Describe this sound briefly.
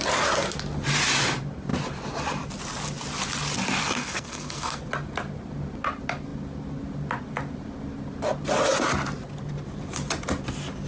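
Packing sounds: rolls of printed adhesive tape clicking and tapping as they are handled, plastic and bubble wrap crinkling, and a cardboard mailer box scraping as it is closed and taped shut. A string of irregular short clicks and rustles.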